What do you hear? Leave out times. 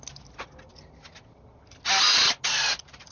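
Cordless DeWalt drill running in five short bursts.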